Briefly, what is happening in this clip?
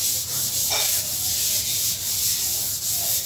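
A handheld eraser rubbing across a whiteboard in repeated uneven strokes, wiping off marker writing.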